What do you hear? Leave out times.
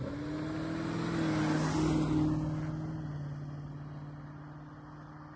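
1985 Aston Martin V8 accelerating past.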